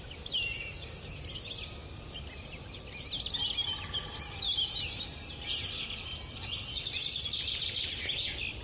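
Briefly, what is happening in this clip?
Several small birds chirping and singing, with busy overlapping high trills and tweets.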